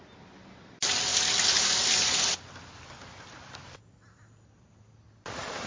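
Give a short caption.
A string of short, unrelated outdoor clips: faint ambience broken by two loud bursts of steady rushing noise.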